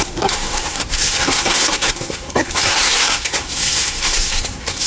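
A cardboard shipping box being opened by hand and a bubble-wrapped package lifted out: faint rustling of the packing material with a few soft taps and knocks.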